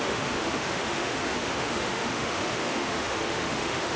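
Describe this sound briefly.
Rain-swollen creek rushing fast and turbulent below a dam: a steady, loud rush of water.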